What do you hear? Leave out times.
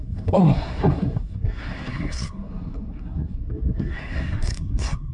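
A spinning reel being cranked in repeated bursts as a hooked fish that refuses to come up is fought on a light jigging rod, over a steady low rumble.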